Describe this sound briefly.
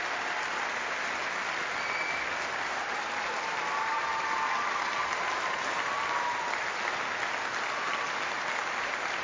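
Large concert-hall audience applauding steadily at a curtain call.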